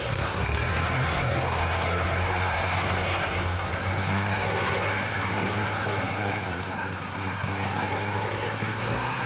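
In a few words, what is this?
tractor engine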